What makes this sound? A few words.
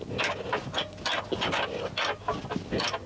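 wrench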